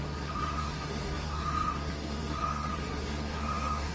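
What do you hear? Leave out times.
Reversing alarm on a JCB Pothole Pro beeping at an even rate over the machine's diesel engine running steadily.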